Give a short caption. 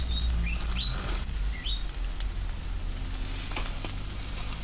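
Whole fish sizzling on a wire grill over wood-fire embers, with scattered clicks of tongs and metal.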